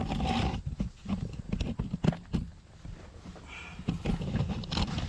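A man clambering out of a dirt trench onto the edge of a concrete slab: irregular scuffs, knocks and effortful breaths, over heavy low rumble from handling and wind on a chest-worn camera's microphone.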